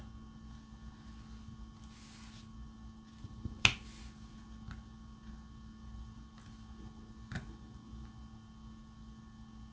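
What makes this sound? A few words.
drill pen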